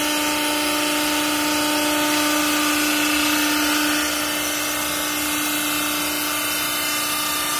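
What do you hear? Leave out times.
Hydraulic power unit of a vertical used-clothes baler running with a steady, multi-toned hum.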